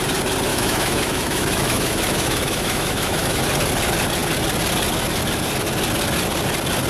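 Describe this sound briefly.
Class 26 locomotive's Sulzer 6LDA28 six-cylinder turbocharged diesel engine running loud and steady. A thin high turbocharger whistle rises slowly in pitch as the engine works.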